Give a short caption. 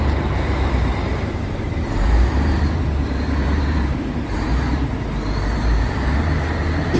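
Steady low rumble of an idling diesel truck engine, with uneven gusts of wind on the microphone.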